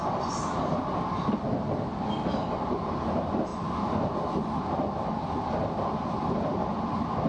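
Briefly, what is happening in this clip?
Tokaido Shinkansen Nozomi bullet train running at speed, heard from inside the passenger cabin.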